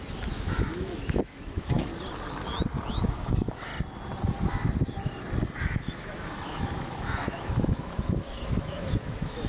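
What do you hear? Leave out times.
House crows cawing over a busy outdoor background of many short clicks and knocks.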